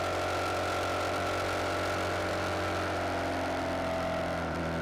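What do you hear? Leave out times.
RPS Hawk 250 motorcycle's single-cylinder four-stroke engine running at road speed through a de-catted CRF230 exhaust, heard from the handlebar with wind rush.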